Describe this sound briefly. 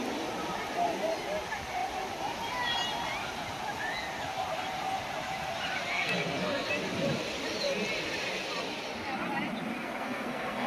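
Ocean surf washing in under a crowd of people talking and calling out.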